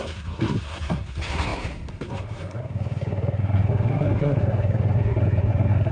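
Water splashing and knocks against a wooden boat, then a small petrol boat engine comes in about two seconds in, builds up over a second or so, and runs steadily at speed as the boat moves across the water.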